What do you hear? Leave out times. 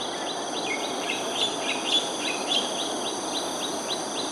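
Steady chorus of insects buzzing and trilling in several high-pitched layers, with a few brief bird chirps scattered through.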